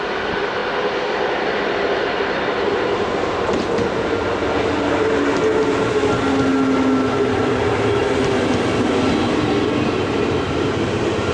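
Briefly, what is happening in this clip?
NS electric passenger train approaching and running past along the platform.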